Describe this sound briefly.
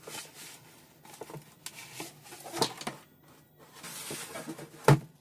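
Unboxing handling: cardboard box rustling and scraping as a sheet-metal tool case is slid out of it, with scattered small knocks.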